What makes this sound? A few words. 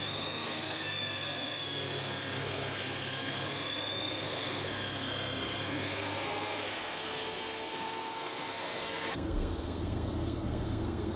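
power tool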